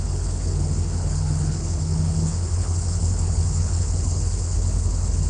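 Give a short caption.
Norfolk Southern EMD SD60E diesel locomotive running at low throttle as it rolls slowly forward, a steady low engine rumble.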